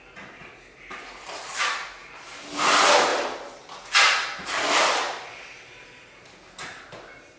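A hand tool scraping in short, irregular strokes along the floor at the foot of a wall, about five strokes, the longest about two and a half seconds in.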